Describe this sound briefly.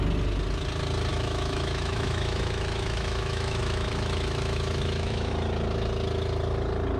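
Engine of a motorized outrigger fishing boat running steadily.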